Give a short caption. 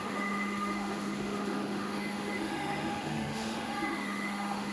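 Sanitaire upright vacuum cleaner running as it is pushed over carpet: a steady motor hum with a constant whine.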